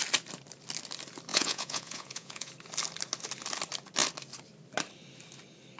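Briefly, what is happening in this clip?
Foil wrapper of a 2011 Topps Chrome baseball card pack crinkling as it is handled and torn open by hand, in a run of irregular crackles.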